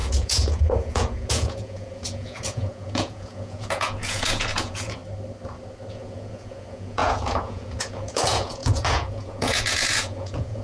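Clear plastic deli cups and lids being handled on a hard surface: scattered clicks and taps of plastic, with a few longer scraping rustles, over a faint steady low hum.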